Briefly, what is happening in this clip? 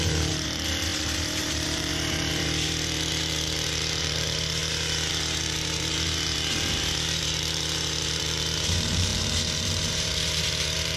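Stihl long-reach pole hedge trimmer's small petrol engine running near full throttle while cutting a hedge.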